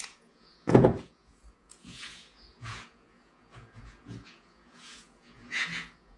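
Handling noises of a DJI Mavic 3 Classic drone as its folding arms are opened and it is set down on a wooden table. It is a scatter of short knocks and rustles, the loudest a thump about a second in, with a longer rustle near the end.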